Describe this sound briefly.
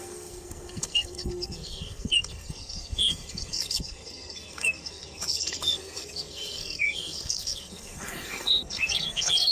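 Small songbirds calling.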